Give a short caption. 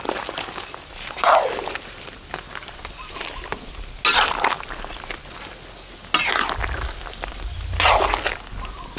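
Metal spatula stirring chopped eggplant, onion and chicken in a wok of curry, with scattered sharp clinks and scrapes against the pan.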